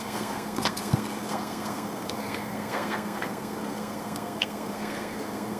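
A few faint, sharp clicks of metal dissecting instruments being handled, over a low steady hum.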